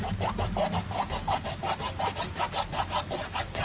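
A paintbrush loaded with acrylic paint scratching across a stretched canvas in quick, short, scrubbing strokes, about six a second; faint.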